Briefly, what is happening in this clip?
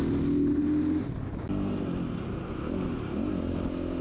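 Crossfire 250 cc dirt bike engine running on an off-road ride.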